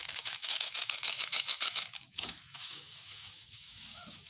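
Liquid seasoning poured from a plastic bottle onto raw fish and vegetables in a pot: a dense crackling patter for about three seconds, then a softer, steady hiss.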